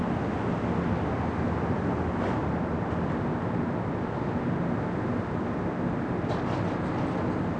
cart with plastic wheels on asphalt outside store
a store employee rolls a cart with plastic wheels on an asphalt parking lot